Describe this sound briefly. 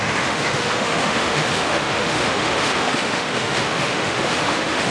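Steady rain falling on a tent, a continuous hiss with a few louder drops standing out now and then.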